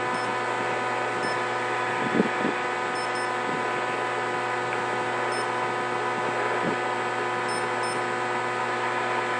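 Steady electrical mains hum with many overtones, echoing in a concrete road tunnel. Faint short high beeps come seven times, twice as quick pairs, from a handheld ghost-detector gadget taking readings, and there are a couple of soft clicks.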